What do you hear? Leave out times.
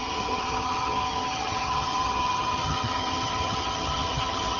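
A machine running steadily, a hum with a high, even whine.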